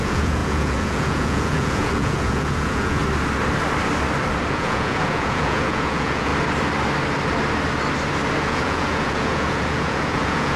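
Vintage London double-decker bus under way, heard from inside on the upper deck: its diesel engine running steadily under a constant hiss of tyres on a wet road.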